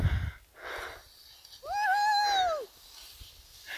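A person's high-pitched whoop, one drawn-out "whooo" that rises and then falls, about two seconds in, with soft breaths before and after it.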